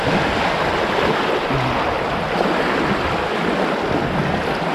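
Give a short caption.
Steady rush of river water running through small class 1 rapids.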